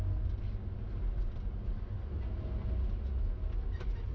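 Diesel engine of a Tigercat knuckleboom log loader running steadily under load, heard from inside the cab, while the loader swings logs onto a log truck. A faint higher whine comes and goes over the low rumble.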